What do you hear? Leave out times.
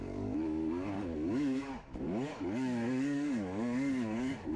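Enduro motorbike engine revving up and down in quick, uneven bursts of throttle, with clattering knocks from the bike.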